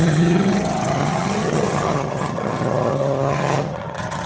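Audi RS6 Avant's twin-turbo V8 accelerating hard, revs climbing steeply. There is one upshift a little under two seconds in, and then the revs climb again before the sound fades as the car pulls away.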